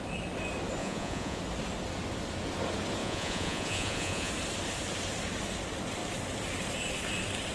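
Steady rumble and hiss of city buses at a terminal: a diesel bus pulling away across wet pavement while others idle, with faint short high chirps about three times.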